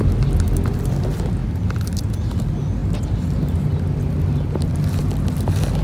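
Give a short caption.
Sulcata tortoise biting and tearing romaine lettuce: scattered small crisp snaps and crunches.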